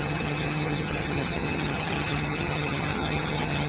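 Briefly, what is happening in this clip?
Airport pushback tug's diesel engine running steadily.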